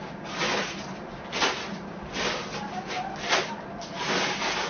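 Plastic packaging and cardboard rustling as goods are dug out of a large shipping box, in repeated short swishes about once or twice a second.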